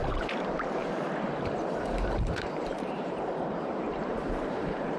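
Shallow river rapids rushing steadily, with a few short sharp clicks about half a second in and again around two and a half seconds in.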